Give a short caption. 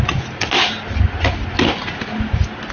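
Deck of tarot cards being shuffled and handled by hand.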